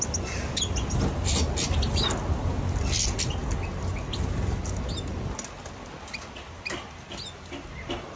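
European goldfinches giving short, high, squeaky chirps and twitters at scattered intervals, over a low rumble that fades about five and a half seconds in.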